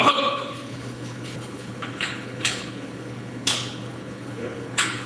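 A handful of light, sharp metallic clinks and taps from hands working on a race truck's exposed engine, over a steady low hum. A short squeaky tone sounds at the very start.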